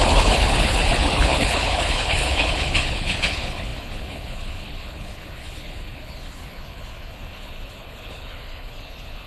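Tail of a freight train of BCNHL covered wagons and its brake van rolling away. The rumble fades steadily over about six seconds, with a few sharp clacks around two and a half seconds in, and leaves a faint low rumble.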